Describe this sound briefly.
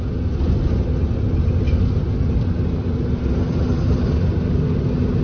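Lorry's engine and road rumble while driving, a steady low drone with a faint constant hum, heard from inside the cab.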